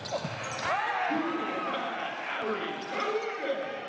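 Live basketball game in an indoor gym. Sneakers squeak on the hardwood court in short arching chirps, a basketball bounces, and crowd voices run underneath.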